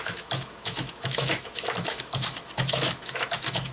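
Typing on a computer keyboard: an uneven run of key clicks, several a second.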